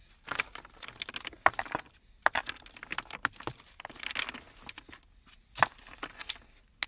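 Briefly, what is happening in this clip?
Small loose stones clinking and clattering against each other and the rock as a gloved hand digs them out of a rock crevice, in irregular sharp knocks with scraping of soil between.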